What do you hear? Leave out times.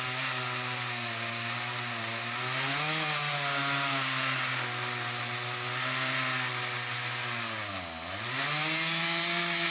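Chainsaw on an Alaskan chainsaw mill ripping a slab lengthwise from a monkey puzzle log, the engine running steadily at high revs under load over the hiss of the cut.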